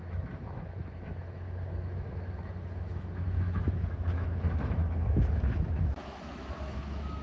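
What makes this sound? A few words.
snow plow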